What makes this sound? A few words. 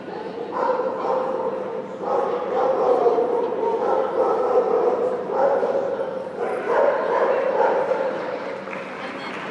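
dog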